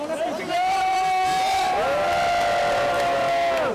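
Excited people's voices greeting someone with a long, loud, high-pitched held shout of joy that starts about a second in, with a second voice joining halfway through; both fall in pitch and cut off near the end.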